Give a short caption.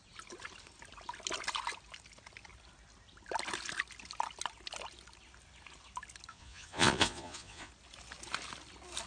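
Hands sloshing and scooping through shallow muddy water and mud, in irregular wet splashes and squelches.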